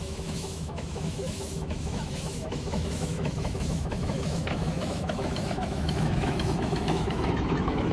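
7¼-inch gauge miniature steam locomotive chuffing as it approaches and passes, its exhaust beats quickening from about one a second to about two a second. It grows steadily louder, with the rumble of the wheels on the track building near the end.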